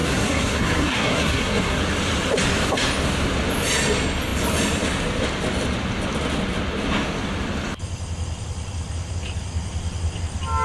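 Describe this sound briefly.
HO scale model freight train rolling past on the track.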